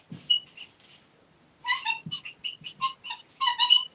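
Dry-erase marker squeaking on a whiteboard in short strokes as words are written: a few squeaks at first, then a quick run of them from about two seconds in.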